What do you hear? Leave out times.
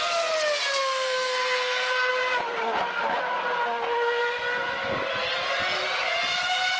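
2008 Formula One cars with 2.4-litre V8 engines running at high revs through Bridge corner, one after another. Each engine's high-pitched note falls in pitch as the car goes past, and the passes overlap so the sound never stops.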